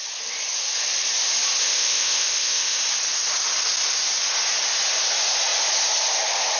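Peppercorn A1 Pacific steam locomotive 60163 Tornado and its coaches running through at speed close by: a loud, steady rushing noise that swells over the first second.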